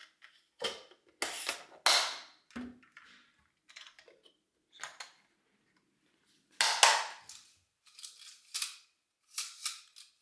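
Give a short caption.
Scattered light clicks and knocks of kitchen items being handled.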